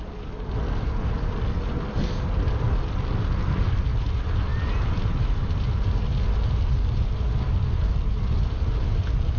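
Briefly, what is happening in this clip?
Wind buffeting the microphone as the Stromer ST2 speed pedelec rides along at speed.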